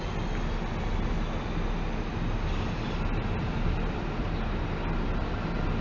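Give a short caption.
Electric multiple-unit trains at a station platform: a steady rumble and hum with a faint electric whine that glides in pitch.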